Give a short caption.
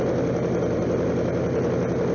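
Velocity SE's pusher engine and propeller idling steadily.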